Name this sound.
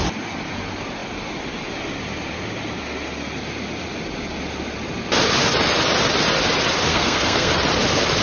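floodwater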